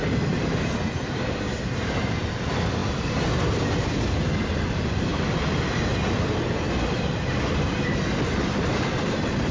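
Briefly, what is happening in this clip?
Cars of a Florida East Coast Railway intermodal freight train, loaded with double-stack containers and highway trailers, rolling past close by. The steel wheels clatter over the rail joints with a faint high ringing above the rumble.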